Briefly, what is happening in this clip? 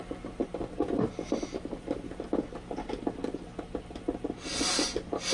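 Irregular light clicks and knocks from working on a mini box fan's motor and blade hub, tapping to seat the freshly oiled, previously seized bearings.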